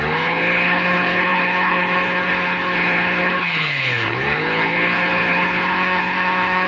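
Robin 26cc brush cutter engine revving up from idle to a steady high-speed run. The throttle drops back briefly about three and a half seconds in, then opens up again.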